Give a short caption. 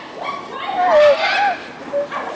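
Distressed human cries and wails over a noisy commotion of voices, with several short cries that fall sharply in pitch.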